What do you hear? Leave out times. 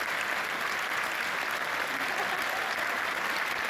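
Large theatre audience applauding steadily: dense, continuous hand-clapping.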